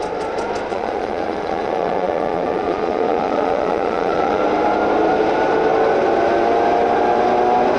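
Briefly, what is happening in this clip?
SNCB class 62 diesel locomotive approaching and growing steadily louder, its two-stroke diesel engine note rising slightly in pitch.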